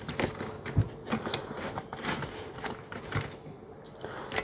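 Hands handling an opened plastic battery-charger case and its cables: scattered light clicks and knocks at irregular intervals, over a faint steady hum.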